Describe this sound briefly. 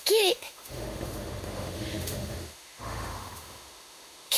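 Dogs growling in play while tugging a toy: three long, low growls.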